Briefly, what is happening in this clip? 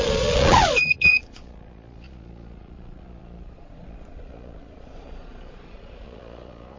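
Cobra CP2205 brushless motors spinning DAL 5040 props on a 220 mm FPV quadcopter, a loud whine wavering slightly in pitch.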